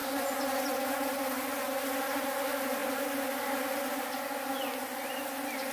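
Many bees buzzing as they forage in open dragon fruit (pitaya) flowers: a dense, steady hum that does not let up.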